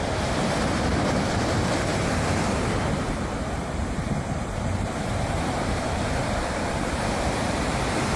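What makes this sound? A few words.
ocean waves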